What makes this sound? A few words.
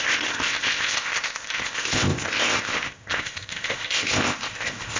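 plastic packaging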